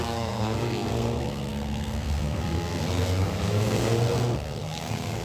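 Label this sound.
car engine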